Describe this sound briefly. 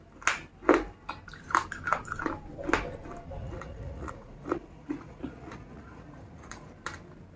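A person chewing broken slate pieces coated in red paste, close to the microphone.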